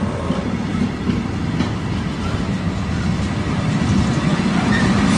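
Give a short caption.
Intermodal container freight train rolling past close by.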